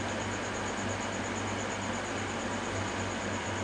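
Room tone: a steady hiss with a low hum, and no distinct sound.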